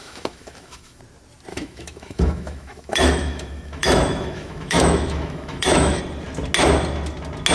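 Hammer blows on the steel drive parts of a Wheatheart auger, each with a short metallic ring. A few scattered hits come first, then a steady run of strikes about one a second. They are driving the gear off the power takeoff shaft to get at the bearing.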